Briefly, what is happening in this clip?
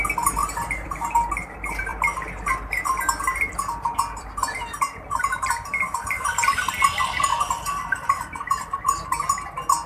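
Goats bleating, many short calls in close succession.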